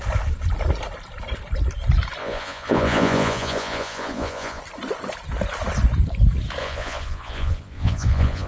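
Shallow water sloshing and splashing as an angler wades and the hooked fish churns the surface during the fight, with a sharp splash about two and a half seconds in followed by a spell of spray.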